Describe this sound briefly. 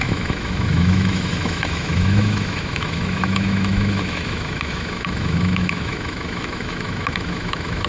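Jeep Grand Cherokee WJ engine running at low revs as it crawls through a ditch off-road, its pitch rising and falling again and again with the throttle. Scattered sharp clicks, the loudest sounds, cut through it.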